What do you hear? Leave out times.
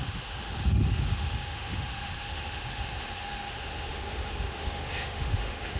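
Wind gusting on the microphone.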